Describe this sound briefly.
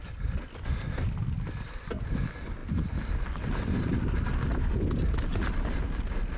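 Mountain bike riding down a loose dirt trail.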